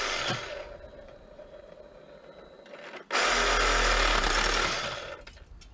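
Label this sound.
power saw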